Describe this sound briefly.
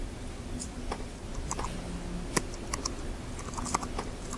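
Typing on a MacBook laptop keyboard: faint, irregular key clicks, a few at a time.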